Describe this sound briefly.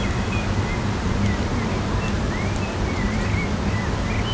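Steady outdoor background hum with faint, scattered bird chirps.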